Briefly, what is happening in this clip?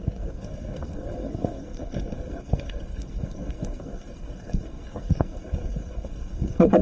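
Water sloshing and splashing around a spearfisher's camera as it moves between underwater and the surface, over a low steady underwater rumble.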